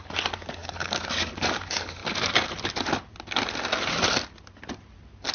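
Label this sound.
paper bag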